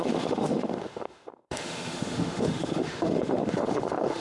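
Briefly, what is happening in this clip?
Indistinct talk.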